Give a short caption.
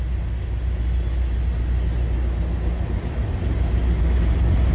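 Colas Rail diesel locomotives approaching, their engine rumble growing steadily louder.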